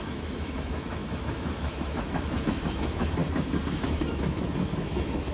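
Freight train of tank cars rolling steadily past, a continuous rumble with the clickety-clack of wheels over the rail joints, the clicks sharpest in the middle stretch.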